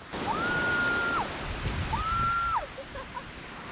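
Waves breaking and washing up a sandy beach, with wind on the microphone. Over the surf come two long, clean whistled calls, each rising, holding a high note and then dropping.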